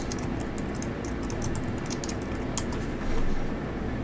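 Typing on a computer keyboard: irregular key clicks as a search term is entered, with a louder, duller knock a little after three seconds in.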